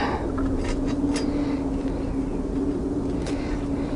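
A steady low hum, with a few faint rustles and clicks as garden netting and plastic mesh are pulled aside.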